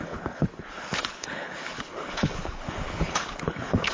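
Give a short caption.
A ski tourer moving along a snowy skin track.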